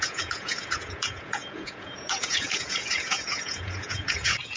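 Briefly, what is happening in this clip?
Small hand whisk beating thick milk cream in a stainless steel kadhai: a fast, irregular run of faint scrapes and clicks against the pan as the cream is churned into butter.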